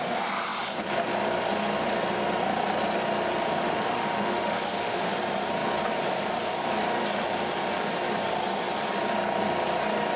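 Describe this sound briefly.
Ridgid oscillating belt and spindle sander running steadily with a vacuum drawing through its dust port, giving a constant motor whine. A piece of wood is pressed against the moving sanding belt in about four passes, each adding a rasping hiss over the whine.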